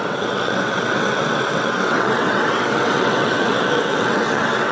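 Hand-held gas torch burning with a steady roar, heating a bronze sculpture.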